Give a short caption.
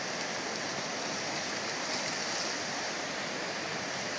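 Muddy flash-flood water rushing past in a steady, unbroken wash of noise.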